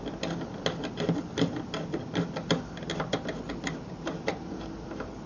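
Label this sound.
hand tool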